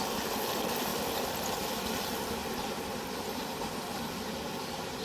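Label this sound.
motorcycle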